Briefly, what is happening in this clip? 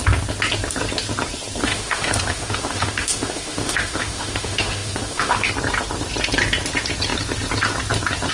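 Hot oil sizzling and crackling in a frying pan as pieces of yogurt dough deep-fry.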